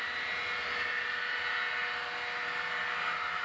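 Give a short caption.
HO scale model train running: a steady whirring hiss of wheels on the rails, with a few steady motor-whine tones over it.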